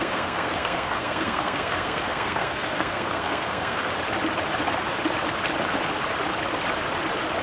Fermignano PU, Italia - Torrente
Ho usato uno Zoom H2n con il filtro antivento nuovo di pacca.